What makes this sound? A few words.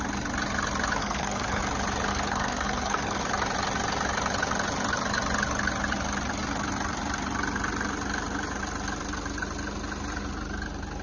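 diesel engine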